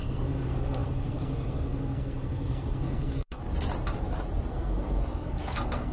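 Steady low background rumble, with a few clicks and taps in the second half; the sound drops out for an instant twice at edit cuts.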